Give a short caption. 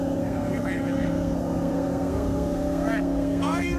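2022 BMW M3 Competition's twin-turbo straight-six at full throttle, heard from inside the cabin. It pulls hard through the gears, the pitch climbing and falling back at each upshift.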